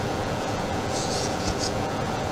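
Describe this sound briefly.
Steady background room noise, like a fan or air conditioner running, with a few faint light taps as cups of paint are handled.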